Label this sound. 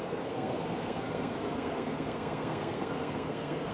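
diesel locomotive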